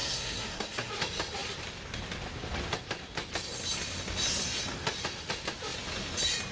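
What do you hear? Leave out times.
Loaded covered hopper cars of a grain train rolling past: a steady rumble of steel wheels on rail, with irregular clicks and clacks over the rail joints and repeated brief high-pitched wheel squeals.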